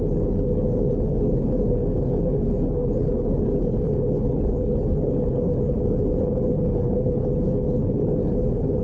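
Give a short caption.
Steady cabin drone of an Airbus A321neo in flight on descent, heard at a window seat beside the engine: a loud, even low rumble with a steady hum tone in it, unchanging throughout.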